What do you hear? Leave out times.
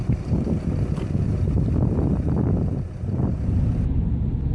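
Wind buffeting the microphone over a running car engine.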